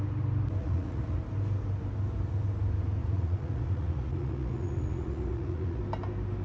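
Steady low hum with a faint held tone above it that changes pitch twice, and a light tap about six seconds in.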